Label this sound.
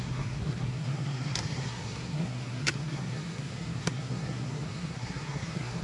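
car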